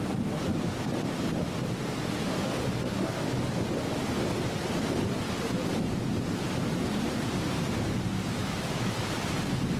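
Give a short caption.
Steady rushing noise of a heavy tropical thunderstorm's rain and wind, with wind buffeting the microphone and ocean surf mixed in.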